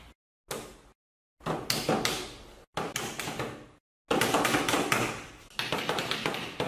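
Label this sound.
table slapping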